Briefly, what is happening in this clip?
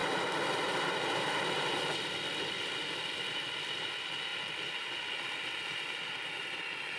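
Home Run Hitter baseball-bat fountain firework burning with a steady rushing hiss through its red-flame stage.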